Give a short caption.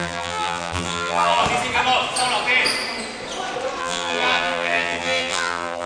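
Basketball bouncing and being dribbled on a sports-hall floor, with sneakers squeaking and players talking and calling out, echoing in the hall.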